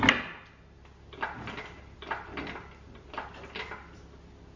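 Engine crane lifting the engine out of an Audi R8, with clunks and knocks from the crane and the engine shifting. One sharp knock comes just after the start, then pairs of shorter clunks about once a second.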